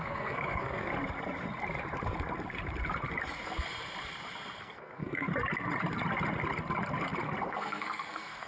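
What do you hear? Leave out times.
Underwater sound of scuba divers' exhaled regulator bubbles.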